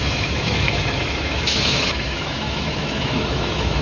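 Hot oil sizzling in a steel kadhai as dollops of cabbage Manchurian batter deep-fry in it, the sizzle flaring up louder about two seconds in and again near the end as more batter goes in.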